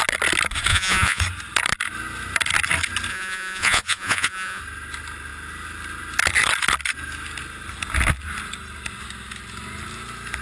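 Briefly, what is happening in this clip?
Snowmobile engine running steadily at trail speed with a steady high whine, picked up close on the machine.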